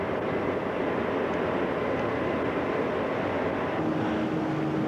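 Steady engine drone with no breaks, with a steady hum joining about four seconds in.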